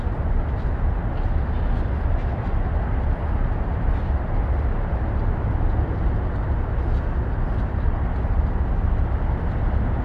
neoscenes: engines and Interstate 70
Denver, CO, USA, 28 October 2011